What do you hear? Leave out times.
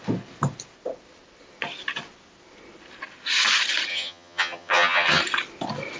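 Soft handling noises close to the microphone.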